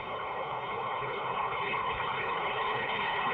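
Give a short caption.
CB radio receiver hissing with static between transmissions, a steady band-limited rush that grows slowly louder.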